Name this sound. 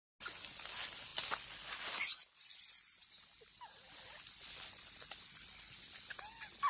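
insects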